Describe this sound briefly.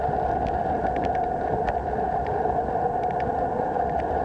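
Ride noise of a mountain bike on a dirt trail heard from a camera on the bike or rider: a steady rushing hum of tyres and wind, with scattered rattles and knocks from bumps.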